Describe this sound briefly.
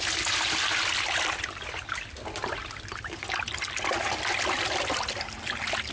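Water poured from a steel bucket onto cut hilsa fish pieces on a metal tray, splashing as hands rub and rinse them.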